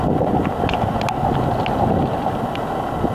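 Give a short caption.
Wind buffeting the microphone, a steady rushing noise.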